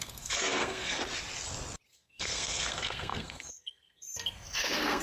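Small gravel stones scooped with a miniature metal shovel and tipped into a small steel bowl, rattling against the metal, with two louder pours about half a second in and near the end.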